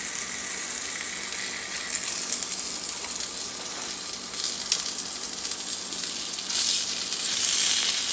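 Salmon fillets sizzling as they cook on a hot grill, a steady hiss that grows louder about six and a half seconds in, with a light click about halfway through.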